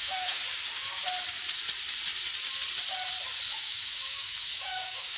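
Marinated meat sizzling on the very hot plate of an electric heat-welding machine used as a grill, with a steady hiss and a run of crackling pops in the middle as tongs turn the pieces.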